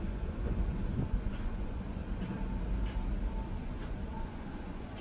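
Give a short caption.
Train running on rails.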